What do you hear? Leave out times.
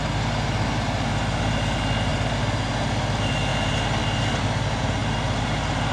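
LS compact tractor's diesel engine running steadily while it works its grapple loader.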